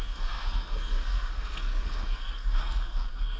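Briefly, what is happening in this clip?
Wind buffeting a board-mounted camera's microphone in a steady low rumble, over water sloshing and lapping against a stand-up paddleboard, with occasional sharp splashes from the paddle and chop.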